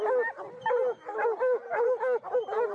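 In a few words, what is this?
dog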